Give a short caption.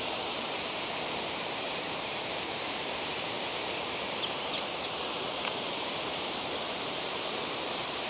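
Spruce Brook's waterfall running full after days of rain, water cascading over rock ledges in a steady rush.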